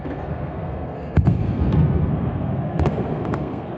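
Firecrackers going off among football supporters in the stands: a sharp bang about one and a half seconds in, the loudest, then a few more near the end, over the steady din of the crowd.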